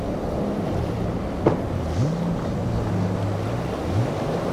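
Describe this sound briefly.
Single Yamaha outboard on a center-console boat running through choppy inlet waves, its engine pitch rising and falling over and over as the boat meets the swells. Steady wind and surf noise lie underneath.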